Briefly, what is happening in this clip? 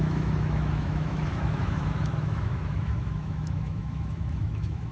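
A motor vehicle's engine hums over a steady low rumble.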